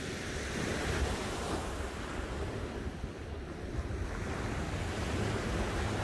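Sea waves breaking and washing up the beach, the surf swelling about a second in and again around six to seven seconds. Wind buffets the microphone with a low rumble.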